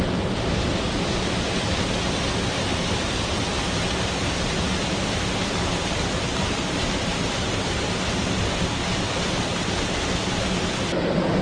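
Waterfall rushing, a steady noise of falling water. Near the end it abruptly turns duller, losing much of its hiss.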